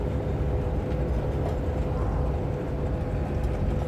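Cab interior of a semi truck cruising on a highway: a steady low engine and road rumble with a thin steady tone running through it.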